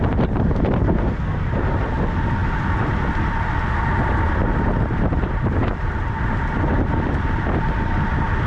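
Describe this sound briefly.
Wind rushing over the microphone of a camera on a bicycle riding at speed on a cycling track, loud and steady, with a thin high whine that fades in and out.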